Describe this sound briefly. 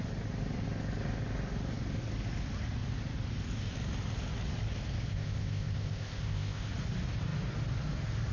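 Steady low outdoor rumble of background noise.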